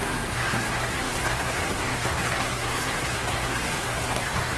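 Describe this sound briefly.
Light rain pattering steadily.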